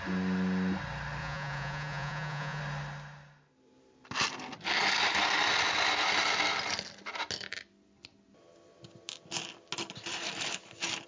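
A 3D printer's motors hum steadily, with a short burst of tones about half a second in. After a brief gap comes a loud clatter of 3D-printed plastic parts tipped out of a container onto a cutting mat, followed by scattered clicks as the parts are pushed around by hand.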